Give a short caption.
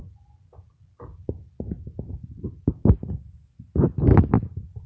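Neon yellow-green slime squeezed and squished in the hands right at the phone's microphone.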